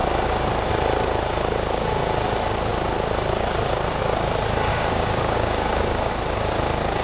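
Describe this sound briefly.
Airbus H135 helicopter's twin Pratt & Whitney PW206B3 turboshafts and main rotor running at take-off power as it lifts off and climbs away.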